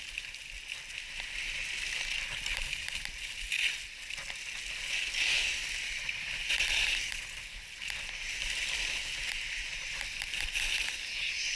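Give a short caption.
Skis sliding and scraping over snow through a series of turns: a steady hiss that swells and scrapes with each turn.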